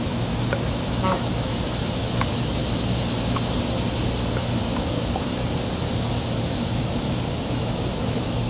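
Steady outdoor background hiss with faint short ticks about once a second; the swan makes no call.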